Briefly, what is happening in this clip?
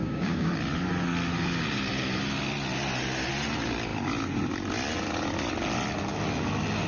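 ATV (quad bike) racing engines revving hard, the pitch climbing and falling again and again as the riders open and close the throttle through the turns.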